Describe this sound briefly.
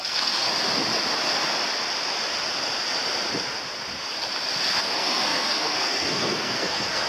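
Small waves washing onto a sandy beach.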